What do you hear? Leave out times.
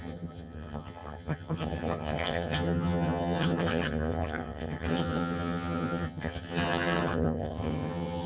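Diver breathing underwater through a scuba regulator.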